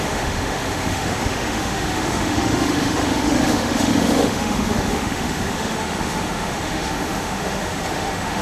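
Urban street ambience: a steady wash of road traffic noise with indistinct voices of people around. It swells louder for a couple of seconds about two and a half seconds in.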